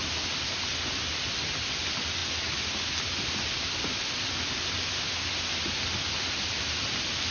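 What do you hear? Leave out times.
Steady, even hiss of rushing water from a rain-swollen stream pouring over a weir.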